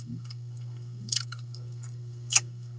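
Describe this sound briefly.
Close-up chewing and mouth sounds of a person eating rice with fish and greens by hand, with irregular sharp clicks scattered through, over a steady low hum.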